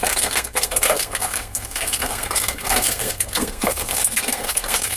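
Clear plastic toy packaging crinkling and crackling in the hands, with small clicks, as action figures are worked out of their plastic blister trays.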